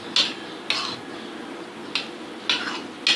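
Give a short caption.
A spoon clinking against a bowl while stirring syrupy pieces of watermelon rind with food colouring: about seven sharp clinks at uneven intervals.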